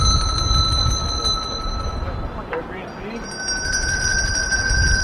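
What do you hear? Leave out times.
Small handbells ringing in a sound check, one note at a time.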